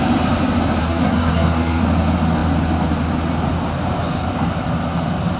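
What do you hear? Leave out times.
Hyundai 215L crawler excavator's diesel engine running steadily while it digs and swings.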